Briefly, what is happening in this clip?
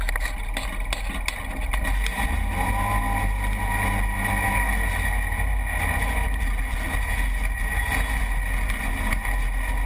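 Side-by-side UTV engine running steadily under way on a dirt trail, a constant drone with a steady whine. The pitch rises and falls a little as the throttle and speed change.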